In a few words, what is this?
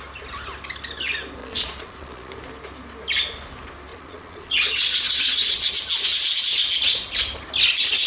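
budgerigar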